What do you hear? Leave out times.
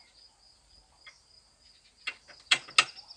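Steady high-pitched chirring of insects, with scattered short clicks and knocks of things being handled.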